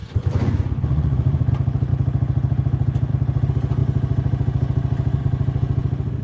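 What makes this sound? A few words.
kart engine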